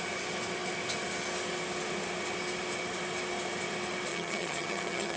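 Steady mechanical hum of a running appliance, with a low tone and a higher tone held constant and faint, fast, regular high ticking; the brushing of resin onto the clay is not heard apart from it.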